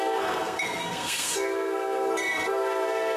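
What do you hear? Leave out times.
A CSX freight diesel locomotive's multi-chime air horn sounding in several long blasts with short breaks as the train passes close by, over the rumble of the locomotives and rolling wheels.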